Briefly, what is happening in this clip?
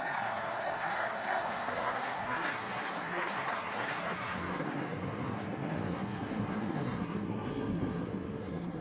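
Sukhoi Su-35 fighter jet flying low overhead on afterburner.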